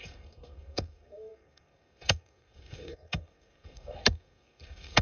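Hand hoe chopping into the soil: five sharp strikes about a second apart.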